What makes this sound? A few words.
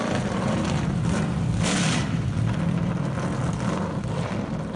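car engine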